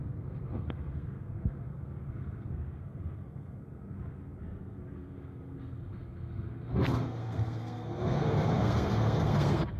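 Nova LFS city bus's Cummins diesel engine running with a steady low rumble, heard from inside the passenger cabin. About seven seconds in there is a sharp clatter. After it comes a louder, hissing stretch of about two seconds.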